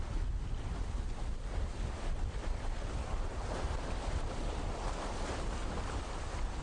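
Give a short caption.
Wind buffeting the microphone over the steady rush of the bow wave and spray as a sailing yacht heels and drives through choppy sea.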